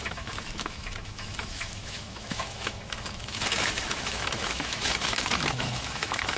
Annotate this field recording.
Espace culturel Assens, Apfelernte an sehr sehr altem Baum